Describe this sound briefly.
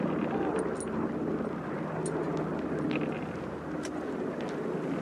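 Steady low mechanical rumble with a faint hum under it, like dockside machinery, with a few light clicks and knocks scattered through it.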